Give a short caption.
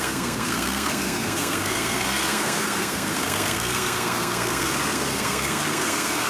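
Engines of a tracked rice-hauling carrier and Kubota DC-70 combine harvesters running steadily as they crawl through deep paddy mud. The engine pitch wavers up and down as they work under load.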